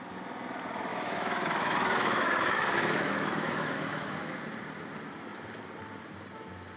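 A motor vehicle passing by, its engine and road noise growing louder to a peak about two and a half seconds in and then fading away.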